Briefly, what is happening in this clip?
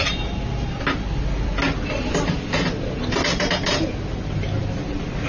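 Eating at a table: metal cutlery clicking and scraping on china plates, along with chewing. The clicks come one by one.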